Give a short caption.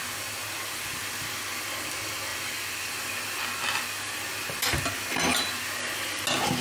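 Patishapta crepe sizzling steadily in a frying pan, with a few sharp clicks and scrapes.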